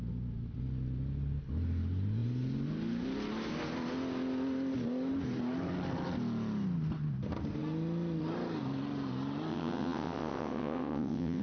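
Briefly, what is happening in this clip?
Off-road race buggy's engine revving loudly as it is driven through corners on dirt, its pitch climbing and dropping again and again as the driver accelerates and lifts off.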